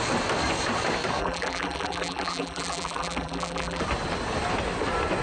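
Steam locomotive New Haven 3025 passing close by with a steady hiss of steam, its wheels and then its passenger coaches clattering over the rail joints.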